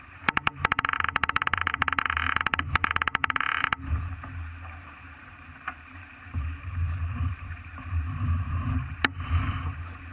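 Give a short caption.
Wind and water noise aboard a Farr 40 racing yacht under sail: an uneven, gusting low rumble of wind on the microphone.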